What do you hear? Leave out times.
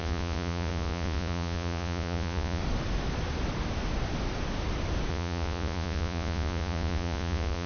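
Steady, unchanging brown noise: an even rush that is deep and full at the bottom, with little treble.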